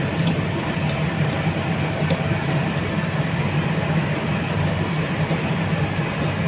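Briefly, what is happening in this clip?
Steady rumbling workshop background noise with a faint constant tone, and a few light clicks as the starter's wiring is handled.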